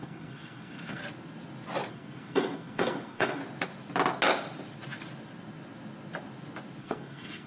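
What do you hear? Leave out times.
A hammer tapping on laminate flooring planks to seat their click-lock joints: sharp wooden knocks in irregular clusters, several in quick succession, with pauses between.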